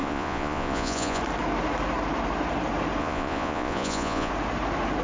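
Bangles on a woman's wrists jingling in a few short bursts as her hands move, over a steady low background hum.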